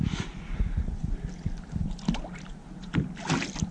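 Knocks and shuffling of a man moving in a small fishing boat and leaning over the side, with water sloshing, and a short splash near the end as a burbot is let back into the water.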